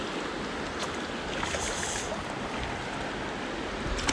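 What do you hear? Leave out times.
Shallow river current running and rippling steadily, with a few faint light clicks.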